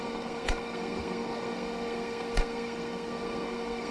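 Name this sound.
RF meter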